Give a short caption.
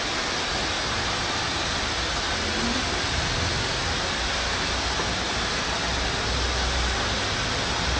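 Hand-held hair dryer blowing steadily, a constant airy rush, with a couple of small clicks.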